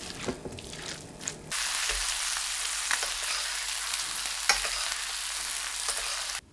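Sea bass fillets frying in a pan with butter and oil: a loud, steady sizzle with scattered pops and spits. It starts abruptly about one and a half seconds in and cuts off suddenly about five seconds later. Before it, a lemon half is pressed in a hand squeezer, giving softer squishing and small clicks.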